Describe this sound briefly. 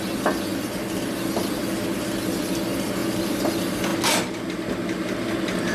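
Sunnen honing machine running, its mandrel spinning in the bearing bore of an aluminium Harley Evolution crankcase half as the case is worked back and forth, honing the bore about two tenths of a thousandth bigger.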